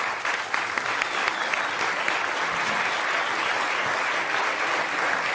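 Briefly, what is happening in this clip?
Concert audience applauding.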